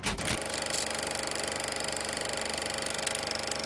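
Super 8 film projector running: a rapid, even mechanical clatter of the film transport that starts abruptly about a quarter second in and holds steady.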